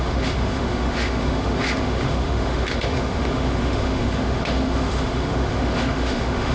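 Yellow felt brush-tip marker making short, soft strokes on journal paper, roughly one every second, with two sharp clicks midway, over a steady low hum.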